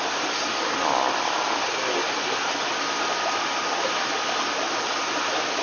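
Steady rushing and splashing of water in a large aquarium tank, the filtration return stirring the surface, with a faint steady high tone running under it.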